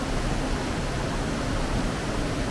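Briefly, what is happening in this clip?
Kegon Falls' water pouring down, a steady, even rush of falling water with no breaks.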